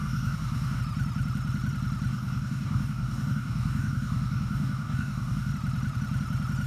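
2014 Harley-Davidson Night Rod Special's V-twin idling steadily through Vance & Hines aftermarket exhausts, a loud, even, deep pulsing with no revs.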